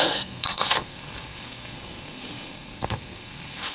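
A short hiss, then three quick sharp clicks under a second in, then quiet room tone with one faint click about three seconds in.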